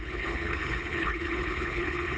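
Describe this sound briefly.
Westfield sports car's engine at racing speed, heard from the open cockpit: the pitch climbs, drops back and climbs again as it runs up through the revs and shifts gear, over a steady rush of wind and road noise.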